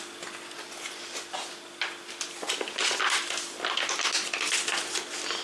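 Irregular light clicks and crinkling as a soft plastic sauce pouch is handled over a salad bowl, growing busier from about one and a half seconds in.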